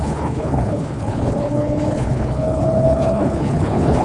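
Wright Solar single-decker bus under way, heard from inside: engine and road rumble with a ZF automatic gearbox whine that rises slowly and steadily in pitch from about a second in as the bus gathers speed.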